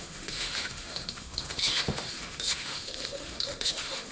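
Utensil knocking and scraping against a pan as chicken pieces are stirred through a hot honey butter sauce, a dozen or so irregular sharp knocks over a steady sizzle.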